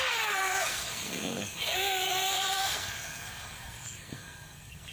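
Electric RC race boat's brushless motor and propeller whining at high throttle in two bursts of about a second each, the pitch sagging as the first burst ends, with quieter running between and after.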